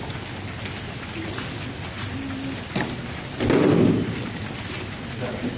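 A single sharp smack about three and a half seconds in: a foam sword strike landing in sparring, over a low background of small clicks and shuffling.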